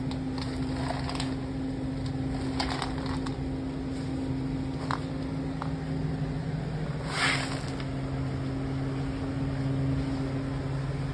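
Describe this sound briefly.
Hard, dry batashe (sugar drops) clicking, clattering and scraping as they are gathered by hand on a cloth and into a bowl.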